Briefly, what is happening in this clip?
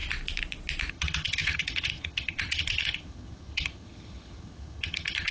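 Fast continuous typing on an aluminium KalamKorn gummy-o-ring-mounted mechanical keyboard with HMX Sunset Gleam switches: dense, clacky, fairly high-pitched keystrokes.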